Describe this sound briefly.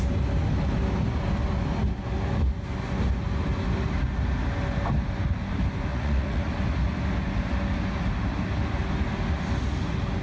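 A train at a station.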